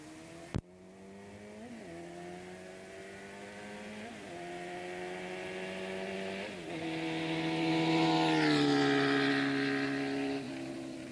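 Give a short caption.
1974 Honda CB750 chopper's inline-four engine accelerating up the road through the gears, its pitch rising and dropping back at each of three upshifts.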